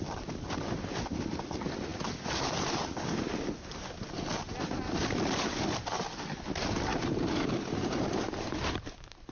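Snowboard sliding and scraping through deep, thick snow, with wind rushing over the body-mounted action-camera microphone; the noise surges unevenly and eases slightly near the end.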